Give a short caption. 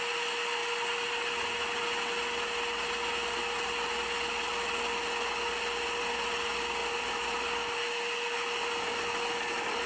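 Electric scroll saw running steadily with a constant hum, its reciprocating blade cutting through a block of wood.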